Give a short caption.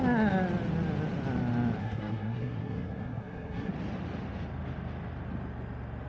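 BMW F900R's parallel-twin engine running under wind noise while the motorcycle slows down, the overall sound gradually getting quieter.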